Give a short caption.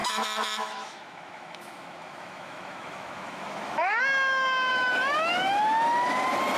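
Seagrave fire engine responding.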